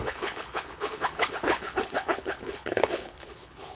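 Handling noise from a rolled diamond painting canvas sheet being rolled and moved across a work surface: a string of irregular soft rustles and crackles that die down about three seconds in.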